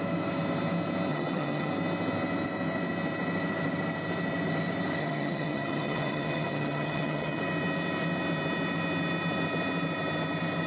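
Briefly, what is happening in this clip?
Bell 206 JetRanger helicopter heard from inside the cabin in flight: its Allison 250 turboshaft gives a steady high whine over the dense rushing drone of the engine and rotors.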